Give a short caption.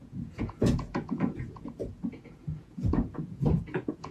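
Hands handling PEX tubing and brass SharkBite push-to-connect fittings.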